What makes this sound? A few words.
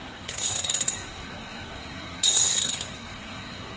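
ratchet wrench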